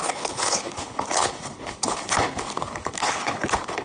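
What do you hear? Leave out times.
A toy's clear plastic blister pack and cardboard backing card being pried and torn apart by hand, with irregular crinkling and sharp crackles of the plastic.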